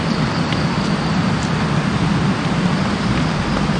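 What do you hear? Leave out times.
Steady forest ambience: an even rushing hiss with a constant thin high-pitched insect drone over it, and a few faint ticks.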